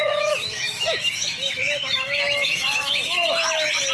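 Many caged green leafbirds (cucak hijau) singing at once: a dense, unbroken chorus of rapid high chirps and twitters, with lower drawn-out whistled notes that bend in pitch.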